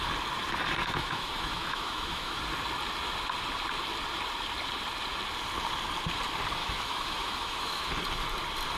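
Small river rushing steadily over a low weir into a churning pool, a constant water noise, with a few faint clicks.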